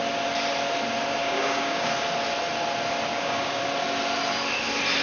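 Hot-wire TIG welding station running: a steady hiss with a hum of a few steady tones underneath.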